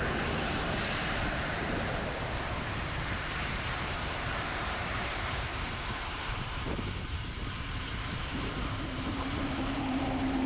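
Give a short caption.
Steady wind rush over an action-camera microphone with road-bike tyres rumbling on rough asphalt while riding at speed.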